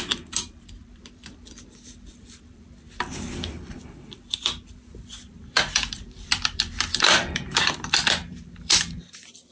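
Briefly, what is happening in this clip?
Handling noise from a GBLS DAS M4A1 airsoft rifle as its upper and lower receivers are fitted together and the gun is moved about in its foam case: irregular sharp clicks and knocks, a few of them louder.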